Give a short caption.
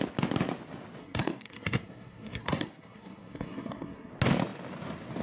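Aerial fireworks barrage.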